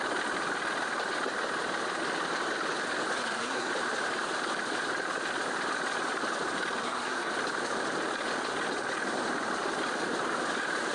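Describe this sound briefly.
Sulzer 6LDA28 six-cylinder diesel engine of a BR Class 25 locomotive working flat out at full power, a loud steady engine noise that holds without easing.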